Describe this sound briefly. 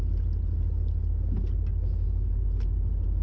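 Fishing boat's engine running steadily with a loud, even low rumble, heard from on deck. A few light clicks sound over it.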